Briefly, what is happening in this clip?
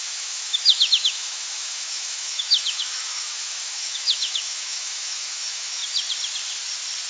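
Outdoor insect chorus: a steady high-pitched drone under a rapid pulsing trill.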